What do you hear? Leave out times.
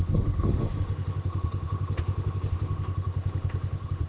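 Small Chinese dirt bike engine running under way, a steady fast putter.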